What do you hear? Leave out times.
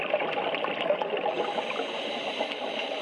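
Scuba divers' exhaled regulator bubbles heard underwater through the camera's housing: a steady bubbling rush.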